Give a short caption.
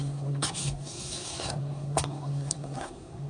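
A paper envelope being opened and handled, with paper rustling and crinkling as photo prints are slid out.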